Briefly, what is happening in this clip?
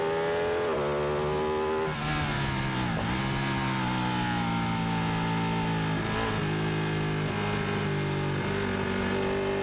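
Sport motorcycle engine at full track pace, heard from the bike itself. The engine note climbs steadily and drops each time a gear is changed.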